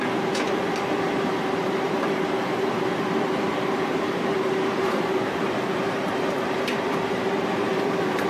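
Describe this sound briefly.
Steady hum of projection-room machinery with a constant tone, and a few light clicks as parts of a 35mm projector's film path are handled during lacing.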